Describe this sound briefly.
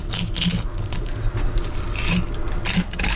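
Kitchen knife drawn along a chub mackerel's backbone against a cutting board, scraping and rasping over the bones in many short strokes as the fillet is cut away in one pass (daimyo-oroshi filleting).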